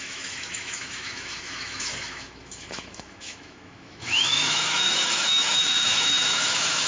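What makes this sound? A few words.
hand dryer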